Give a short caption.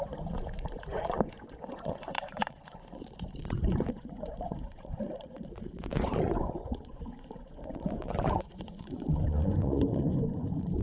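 Underwater recording: muffled bubbling and gurgling of divers' exhaled air and water moving around the camera, with irregular low rumbles and a few sharp ticks.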